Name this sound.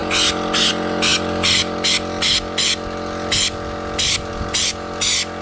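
spray gun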